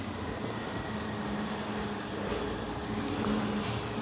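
Steady low background rumble and hum with no speech, with a faint low tone that comes and goes.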